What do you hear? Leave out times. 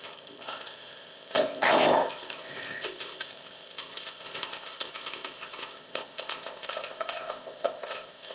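Pliers and copper wire being handled while wiring a plastic electrical outlet: scattered small clicks and rustles.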